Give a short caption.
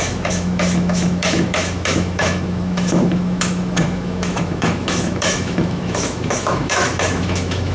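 Spatula stirring and scraping thick frosting around a stainless steel mixing bowl, in a quick uneven run of scrapes and clicks.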